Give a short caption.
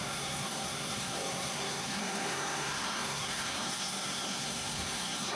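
Vision Wide VTEC NF 3232 double-column CNC machining center running, with its spindle spinning and a steady hiss of coolant mist spraying at the tool, and a few tones gliding as the head moves.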